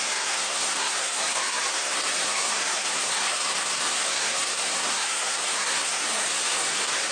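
Steady, even rushing noise with no pitch or rhythm.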